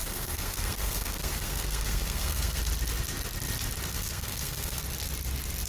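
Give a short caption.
Gas burner running under a steel wok of frying rice, a low steady rumble.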